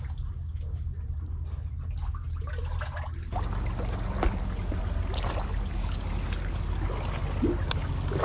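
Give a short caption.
Seawater trickling and lapping among concrete tetrapod blocks, with a steady low rumble and scattered small clicks and knocks.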